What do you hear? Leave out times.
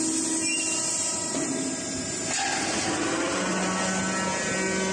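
Roll forming machine running steadily, shaping steel strip into rack upright sections.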